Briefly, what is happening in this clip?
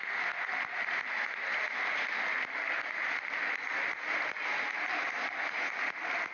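Large football stadium crowd applauding: dense, continuous clapping over a crowd roar.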